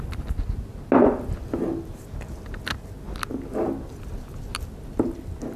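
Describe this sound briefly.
Hands working oil and dried basil into raw salmon steaks: soft wet squishes and small clicks.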